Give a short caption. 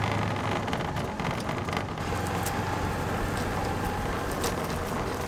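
Utility side-by-side (UTV) driving fast across a grass field.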